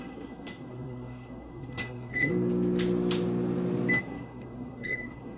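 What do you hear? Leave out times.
Hamilton Beach microwave oven's keypad beeping as its buttons are pressed.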